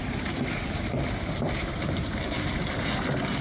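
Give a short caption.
Rice and fish simmering and sizzling in broth in a nonstick pan while being stirred with a wooden spatula: a steady sizzle with a few scattered clicks and scrapes of the spatula against the pan.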